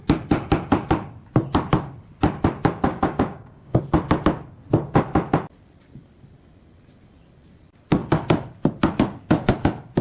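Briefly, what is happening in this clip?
Pine frame joints being knocked home with a mallet: quick runs of sharp knocks in several groups with short pauses.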